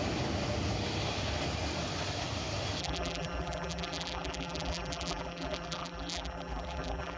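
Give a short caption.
D19E diesel-electric locomotive approaching, its engine rumble growing louder.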